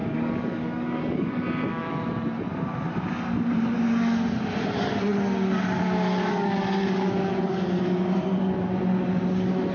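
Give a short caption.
Racing pickup trucks' engines running at speed around the circuit: several engine notes overlap and rise and fall as the trucks accelerate, shift gear and brake through the bends.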